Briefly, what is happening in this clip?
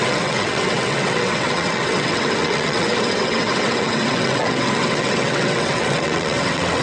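A workshop machine running steadily, with an even mechanical noise and a faint steady hum.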